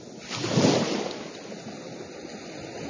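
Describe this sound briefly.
Ocean surf breaking against coastal rocks.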